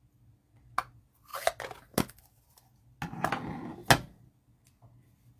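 Craft supplies being handled and put away on a desk: a few light clicks and short rustles, then a sharper click about three and a half seconds in.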